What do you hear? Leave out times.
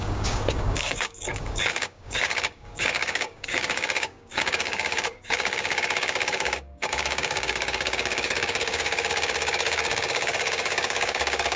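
Cordless impact driver hammering on the centre bolt of a flywheel puller to draw the flywheel off a Honda GX340 engine's crankshaft. It gives several short bursts of rapid impacts.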